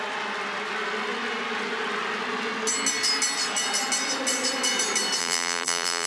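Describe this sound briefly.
Stadium crowd noise.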